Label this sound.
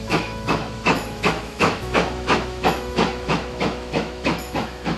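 steam locomotive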